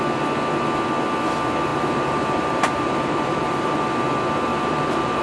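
Steady in-flight cabin noise of an Airbus A321-211 airliner: engine and airflow hiss with a steady high tone running through it. There is one faint click about two and a half seconds in.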